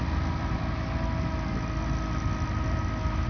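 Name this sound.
tractor engine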